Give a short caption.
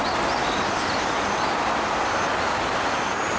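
Steady rushing outdoor background noise with faint, short bird chirps scattered through it.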